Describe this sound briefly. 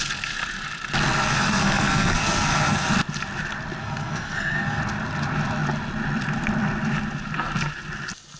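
Mountain bike riding down a grassy dirt trail, heard from a camera on the bike or rider: tyres rolling over dry grass and dirt, with the bike rattling and clicking over bumps and a steady hiss of wind.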